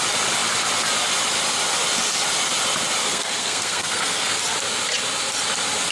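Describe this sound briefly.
Steady hissing din of a busy street market, with a few faint clicks and knocks scattered through it.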